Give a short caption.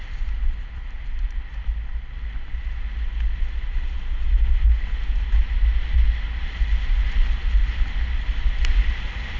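Mountain bike rolling fast down a dirt trail: wind buffets the camera microphone with a low rumble over the rattle and hiss of tyres on dirt and dry leaves.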